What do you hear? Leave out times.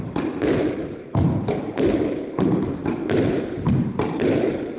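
Squash ball being rallied solo down the backhand wall: racket strikes.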